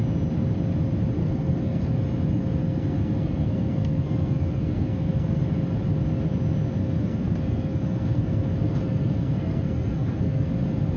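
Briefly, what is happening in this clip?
Airbus A330 cabin noise during the climb after takeoff: the steady low rush of the jet engines and airflow, with a steady humming tone through it.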